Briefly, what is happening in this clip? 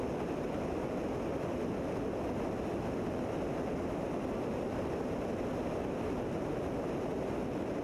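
Tecnam P92 light aircraft's piston engine and propeller running steadily in flight, an even drone with no change in pitch or level.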